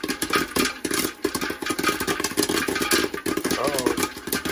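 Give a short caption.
Stir Crazy electric popcorn popper in full pop: kernels popping rapidly and continuously against the plastic lid-bowl over the steady hum of its stirring-arm motor.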